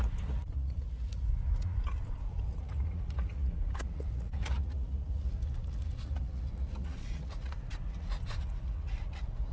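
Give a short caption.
Close-miked chewing and biting of fried rice and chicken, with a plastic fork scraping and tapping in a styrofoam takeout container: many short clicks and crunches over a steady low rumble.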